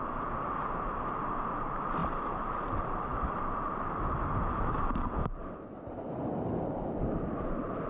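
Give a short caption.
Rushing river whitewater: a loud, steady roar of rapids with wind on the microphone.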